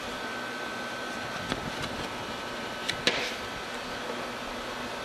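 Steady mechanical hum with a faint high whine, broken by two light knocks, the first about one and a half seconds in and the second a second and a half later.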